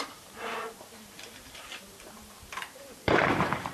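Two shotgun shots fired in quick succession near the end, about 0.7 seconds apart, each with a short ringing tail: a double trap pair, one shot for each of the two clay targets. A sharp crack is heard right at the start.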